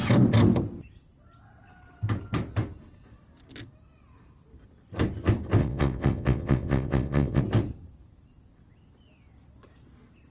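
Sharp strikes on sheet-metal roof panels from a mallet tapping down a cross seam: two loud hits about half a second in, three more a couple of seconds later, then a quick run of about a dozen even strikes at roughly four a second.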